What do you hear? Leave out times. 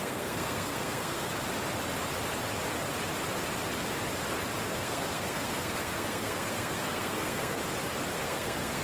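Waterfall: a wide sheet of fresh water pouring over a low weir and rushing over rocks, a steady, unbroken rush of water.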